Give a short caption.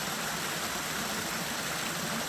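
Small waterfall splashing steadily into a shallow pool and running on down a stream, an even rush of water.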